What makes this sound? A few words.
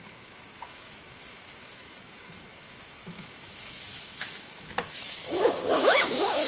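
zipper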